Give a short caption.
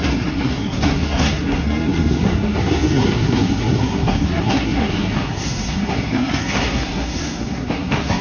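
Passenger coaches of a train rolling slowly past, their wheels clicking over the rail joints over a steady low rumble.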